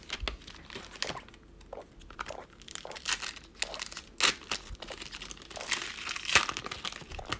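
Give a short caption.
Plastic Mosaic football card cello-pack wrappers being torn open and crinkled by hand, in bouts of crackling with short pauses between.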